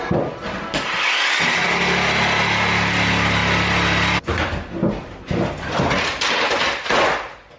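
A corded power saw runs for about three and a half seconds, starting about half a second in, as it cuts through old linoleum and the plywood underlayment beneath it, then stops abruptly. Irregular cracks, creaks and scrapes follow as a cut sheet of flooring is pried up from the subfloor.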